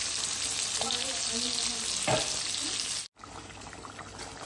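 Whole khoi fish (climbing perch) sizzling as they fry in hot oil in a pan, a loud even hiss with a single knock about halfway through. A little after three seconds it cuts off suddenly, and a pot of fish curry simmers more quietly.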